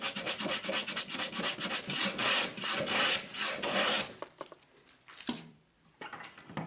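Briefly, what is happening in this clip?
Iron G-clamps knocking and clicking as they are handled and tightened on a glued veneer stack. Later comes a long run of rapid scraping strokes of a hand tool on the wood.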